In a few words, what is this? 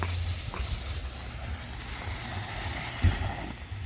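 smoke bomb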